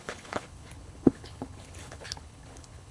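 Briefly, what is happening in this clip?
Footsteps crunching through snow in several short spells, among scattered small clicks and knocks, with a couple of heavier thuds.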